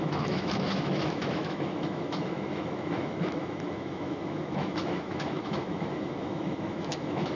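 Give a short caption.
Interior sound of a c2c Class 357 Electrostar electric train running slowly: a steady low rumble of wheels on rail.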